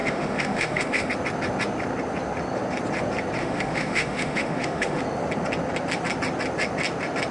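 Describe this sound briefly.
Gray squirrel gnawing on food held in its paws.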